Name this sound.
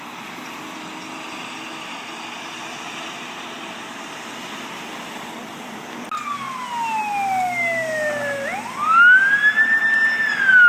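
siren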